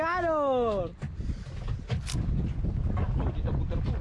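A man's long drawn-out call without words, held and then falling in pitch, ending about a second in, over wind buffeting the microphone on an open boat. A short sharp hiss cuts through about two seconds in.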